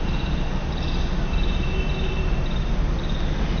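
Steady low background hum with faint, intermittent high-pitched insect chirping, like crickets.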